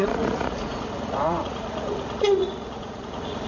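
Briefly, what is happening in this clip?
Steady engine and road noise inside a moving vehicle in town traffic.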